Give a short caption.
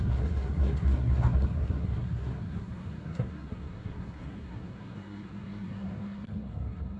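Samsung WW90T684DLHS7 front-loading washing machine spinning and balancing its load.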